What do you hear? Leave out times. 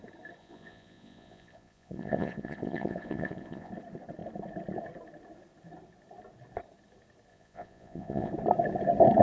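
Scuba regulator exhaust bubbles from a diver's breathing, heard underwater.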